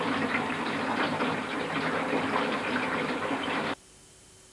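Water running steadily from a tap into a bathtub, cutting off suddenly about four seconds in.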